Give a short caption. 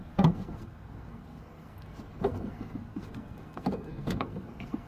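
Irregular clicks, knocks and scrapes of hard plastic being handled: a replacement blend door being worked into place inside a Ford E350's rear HVAC box.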